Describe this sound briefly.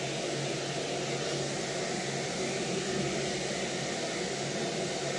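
Hose-type hair dryer blowing steadily, an even rush of air over a constant motor hum.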